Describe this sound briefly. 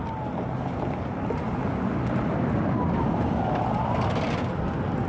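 Amtrak GE Genesis diesel-electric locomotive running under load as the train pulls away, with a steady low rumble.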